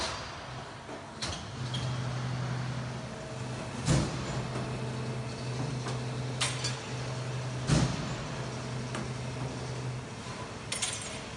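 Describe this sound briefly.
Finn-Power SG CNC punch press with its notching shear unit running.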